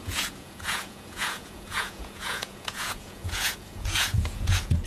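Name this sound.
cat brush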